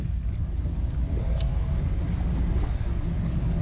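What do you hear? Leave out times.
Steady wind rumbling on the microphone, mixed with the wash of the sea around breakwater boulders, with a few faint knocks.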